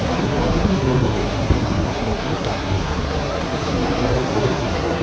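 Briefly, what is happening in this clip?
Ocean surf breaking and washing in a continuous rush of water, with wind buffeting the microphone.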